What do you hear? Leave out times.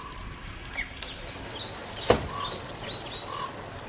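Birds calling in the forest.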